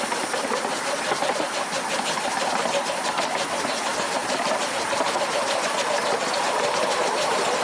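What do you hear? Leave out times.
Bassett-Lowke Class 30 Atlantic 15-inch gauge steam locomotive running with its train: a steady rush of exhaust and wheels clattering over the rails.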